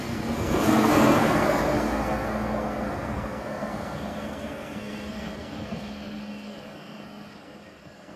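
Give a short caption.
An ICE high-speed train passing through the station at speed beneath the bridge.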